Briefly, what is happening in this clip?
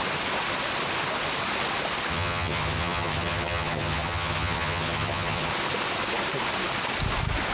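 Small waterfall and its stream: water splashing down a rock face and running over stones, a steady rushing noise.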